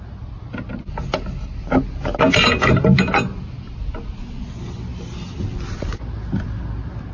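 Ridgid cordless impact driver driving a screw into wooden boards: a few short clicks, then a rattling burst of about a second with a thin high motor whine. Faint handling of the wood follows.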